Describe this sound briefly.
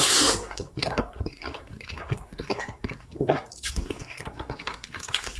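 Jjajangmyeon (black bean sauce noodles) being slurped in several loud, long sucks, with wet chewing and mouth-smacking clicks in between.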